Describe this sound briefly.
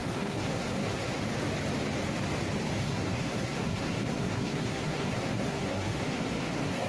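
Steady rush of spring water running over rocks and small cascades.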